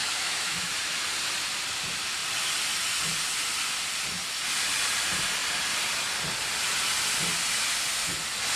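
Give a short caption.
Two-cylinder GWR Manor class 4-6-0 steam locomotive 7822 'Foxcote Manor' getting under way with its cylinder drain cocks open.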